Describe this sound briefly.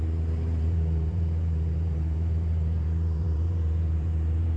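Propeller plane's engine and propeller heard inside the cabin, a loud, steady drone with a deep hum, running without change during the climb after takeoff.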